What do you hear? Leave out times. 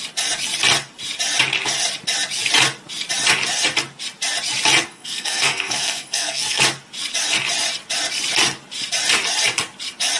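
A 2x2 Rubik's cube-solving robot turning the cube's layers, each move a short rasping clatter of motor and plastic.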